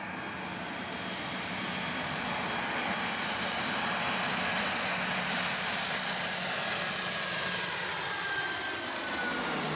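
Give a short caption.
Boeing 767 jet airliner passing low overhead on landing approach. The engine whine and rush build.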